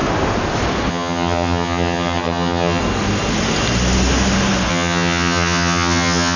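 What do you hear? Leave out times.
City street traffic noise.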